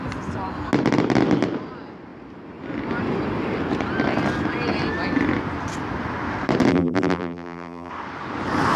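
Aerial fireworks shells bursting, with two louder clusters of bangs and crackle, one about half a second in and one about six and a half seconds in.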